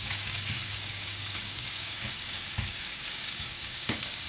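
Seasoned chicken pieces sizzling steadily in a hot oil-sprayed non-stick frying pan, with a few light knocks against the pan.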